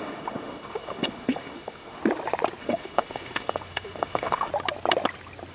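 Small irregular splashes in shallow water and the crackle of dry reeds and grass as a hooked brown bullhead is grabbed by hand and landed at the water's edge.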